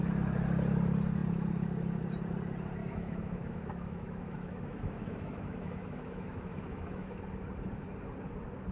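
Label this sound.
wind noise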